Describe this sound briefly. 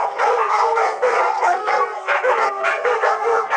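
A large pack of dogs howling together in a continuous chorus of many overlapping, wavering howls, with yips and barks mixed in.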